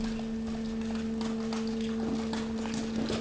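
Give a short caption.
Hydraulic garbage compactor press running: a steady hum from its hydraulic drive, with irregular knocks, clatter and scraping as rubbish is shoved across the steel floor.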